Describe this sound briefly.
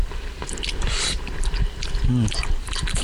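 A man chewing a mouthful of cooked beans.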